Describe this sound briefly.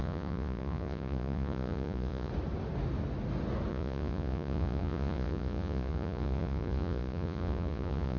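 New York subway train running over a steel bridge: a steady, loud rumble and rattle of wheels on rails.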